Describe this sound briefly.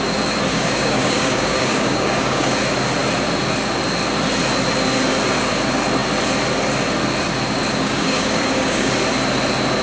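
Tracked SURN CZ radar vehicle's machinery running steadily: a constant low drone with a high whine held over it.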